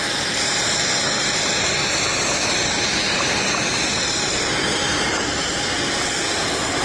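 Jet engines of an Airbus A319 airliner flying low on approach: a steady, loud rush of noise with high whining tones that slowly drift in pitch.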